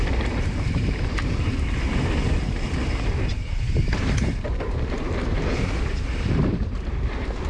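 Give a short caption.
Wind rushing over a GoPro Hero 9's microphone during a mountain-bike descent, mixed with tyre noise on a dirt and gravel trail and frequent short rattling knocks from the bike over bumps.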